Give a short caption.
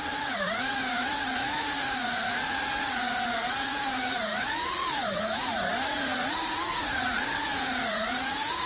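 Brushless motors and ducted propellers of a GEPRC Cinelog35 FPV cinewhoop drone, heard through the onboard camera: a loud buzzing whine whose pitch follows the throttle.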